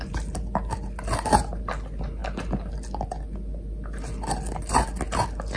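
Doberman biting and chewing a frozen strawberry ice pop: scattered wet, icy crunches and licks, with louder bites about a second in and near the end.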